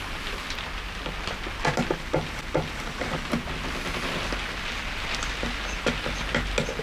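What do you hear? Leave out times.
Steady rain hiss.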